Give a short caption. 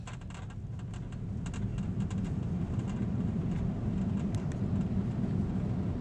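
Airliner cabin noise during a high-speed roll along the runway.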